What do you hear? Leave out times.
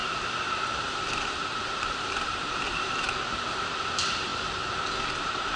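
Diesel railcar idling at the platform: a steady engine and equipment noise with a constant high whine.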